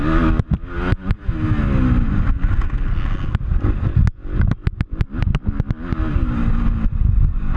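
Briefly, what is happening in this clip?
Motocross bike engine heard from the rider's chest, revving up and dropping back again and again as it is ridden hard over a dirt track. Frequent sharp knocks and clatter run through it.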